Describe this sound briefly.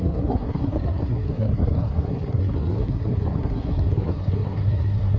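Engine and road noise of a moving vehicle heard from on board: a steady low engine hum with scattered rattles and bumps.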